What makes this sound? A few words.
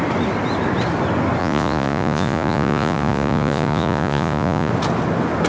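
footsteps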